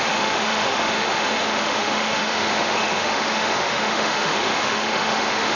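Steady flight-deck noise of an Airbus A320-200 airborne after take-off: a constant rush of air with a low hum and a fainter higher tone held level throughout.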